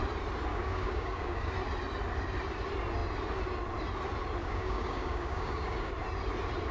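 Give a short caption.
A WAP-7 electric locomotive's horn sounds one long note as the express approaches.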